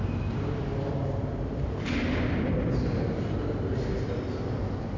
Eating sweet cake - Saturday afternoon at the empty passage pattiserie